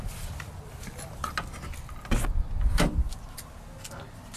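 The driver's door of a Jeep Wrangler TJ being opened: small latch clicks, then two heavy knocks about two and a half and three seconds in, over a low rumble.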